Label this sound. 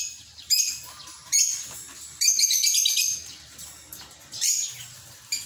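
parrot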